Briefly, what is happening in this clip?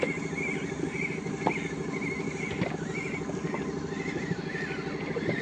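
Steady engine drone with a fine rapid pulse, with a few light clicks over it.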